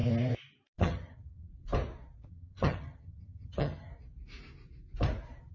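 A cow snores briefly, then a golden retriever lying on a wooden floor thumps its wagging tail against the boards: six dull thumps about a second apart.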